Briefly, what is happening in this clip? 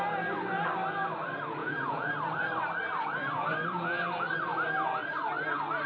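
Emergency-vehicle sirens yelping.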